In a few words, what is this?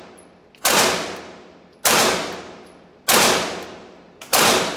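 pistol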